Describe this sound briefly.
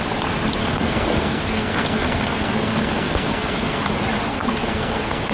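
Steady hiss of wet snow falling through snow-laden conifers, with scattered light ticks of flakes and drops landing on branches.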